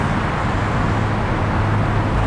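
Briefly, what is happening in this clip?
Steady road traffic noise.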